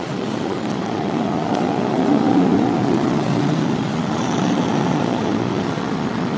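Motor vehicle engine running, a steady engine noise that grows louder about two seconds in and then holds.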